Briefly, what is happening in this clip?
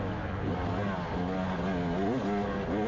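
Off-road dirt bike engine heard from on board, its revs rising and falling over and over as the throttle is worked through turns and gear changes.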